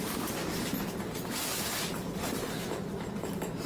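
Plastic wrapping being pulled off a leather handbag's handle, rustling and crinkling, with a louder burst about one and a half seconds in.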